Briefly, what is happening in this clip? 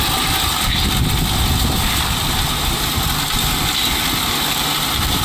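Electric soy milk grinder running while soaked soybeans are fed into its hopper and ground into slurry: a steady motor tone over an uneven low rumble.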